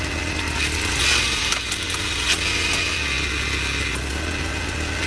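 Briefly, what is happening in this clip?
The engine of a hydraulic log splitter running steadily while its multi-blade wedge head is forced down through a log, with the wood scraping and cracking as it splits into pieces.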